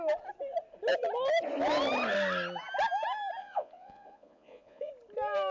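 Young girls' high-pitched shouting and squealing.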